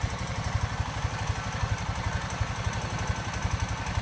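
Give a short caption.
A brand-new Honda Rancher 420 ATV's single-cylinder four-stroke engine idling steadily, heard close up.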